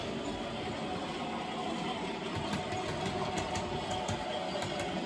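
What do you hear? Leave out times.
Model railway locomotive running along the track with a steady whirring hum, with a few light clicks from the wheels.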